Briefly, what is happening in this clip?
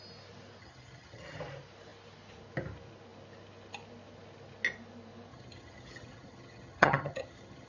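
Telephone bell clapper rattled by hand against twin metal gongs, with no line current to drive it: short jingles.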